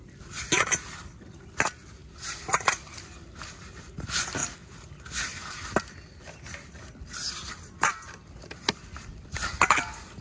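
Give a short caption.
Hands mixing and kneading flour into fishing-bait dough in a stainless steel bowl, with irregular sharp clinks and knocks against the metal bowl throughout.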